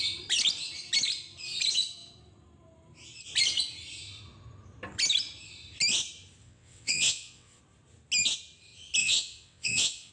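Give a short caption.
Fischer's lovebird doing its long 'ngekek' chatter: shrill, rapid bursts of calls.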